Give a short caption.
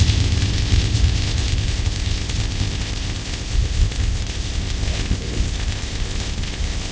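Steady, unbroken wind-storm noise: a deep rumble under an even hiss.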